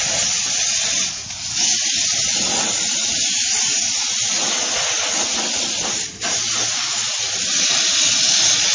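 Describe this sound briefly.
Steam cleaner wand spraying steam over an engine bay: a steady, loud hiss with a few brief breaks.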